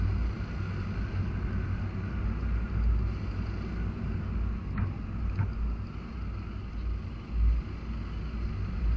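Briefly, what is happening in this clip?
Suzuki Gixxer SF motorcycle riding at road speed: a steady low engine drone under wind rumbling on the microphone, rising and falling in strength.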